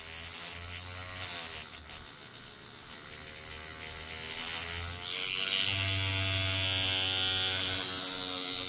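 Green Stuff World handheld cordless paint shaker running with a paint bottle clamped in it: a small electric motor buzzing and vibrating, its pitch wavering. About four and a half to five and a half seconds in it grows louder and harsher, with a hissing rattle over the hum.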